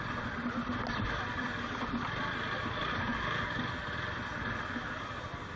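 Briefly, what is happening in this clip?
Motorcycle engine running steadily while the bike crawls over a rough, rutted dirt track.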